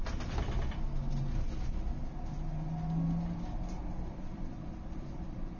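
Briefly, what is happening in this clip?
Cabin sound of a Solaris Trollino II 15 AC trolleybus on the move.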